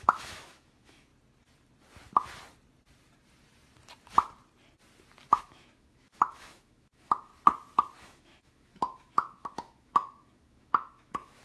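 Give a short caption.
A series of short, hollow popping clicks, about fourteen, made by a person's mouth in time with a finger booping a golden retriever puppy's nose.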